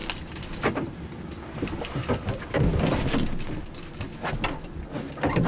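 Keys jangling, with a string of clicks and clunks from the van's sliding side door handle and lock being worked from inside. The door will not open: it is stuck.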